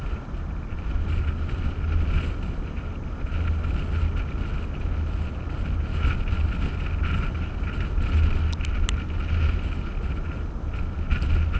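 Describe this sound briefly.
Storm wind buffeting the microphone in a deep rumble that swells and fades, over the steady hiss of heavy surf, with scattered small ticks.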